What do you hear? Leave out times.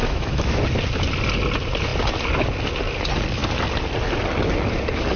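Wind buffeting the camera microphone while a 2016 YT Capra AL 1 full-suspension mountain bike runs fast down a trail, its tyres and frame rattling over the ground.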